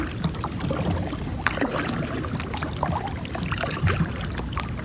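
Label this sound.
kayak paddle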